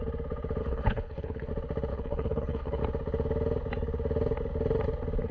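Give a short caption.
Dirt bike engine running steadily under way with frequent knocks and rattles.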